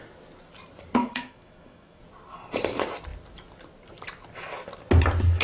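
Eating maesaengi oyster tteokguk (rice cake soup with oysters and seaweed) from a spoon: sips and chewing with small wet mouth clicks. A sudden loud low rumble comes near the end and lasts under a second.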